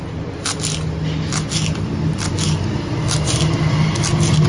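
Kitchen knife chopping fresh coriander leaves on a bamboo cutting board: quick, irregular crisp strokes, about two to three a second. A low steady hum runs underneath and grows louder near the end.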